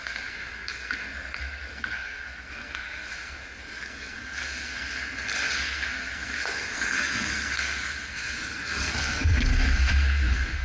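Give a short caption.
Ice hockey play in an indoor rink heard from behind the net.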